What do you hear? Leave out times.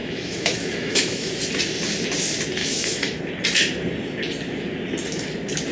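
Whiteboard being erased and written on with a dry-erase marker.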